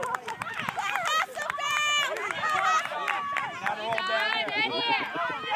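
Many overlapping voices of children and adults calling and shouting across an open field, none close enough for words to be made out.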